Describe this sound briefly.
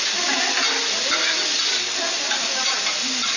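Food sizzling on a teppanyaki iron griddle, with short clicks and scrapes of metal spatulas.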